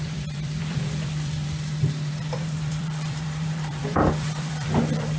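Tomato and onion frying in a pan, a steady sizzle over a low hum. There is a short sharp clatter about three and a half seconds in and a smaller one a second later.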